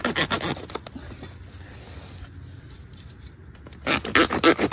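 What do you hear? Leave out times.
Crackly scratching and scraping from a plastic seedling pot being handled and cut open at the bottom, in two spells with a quieter stretch between.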